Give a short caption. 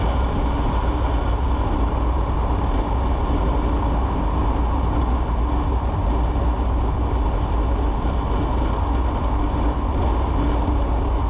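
Motorcycle running steadily at cruising speed, its engine drone mixed with a constant rush of wind and road noise.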